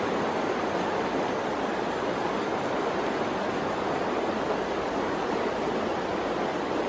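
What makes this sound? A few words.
rushing noise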